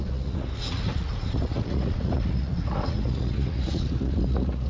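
Fishing boat's engine running under way, a steady low rumble with wind buffeting the microphone and a few brief swishes.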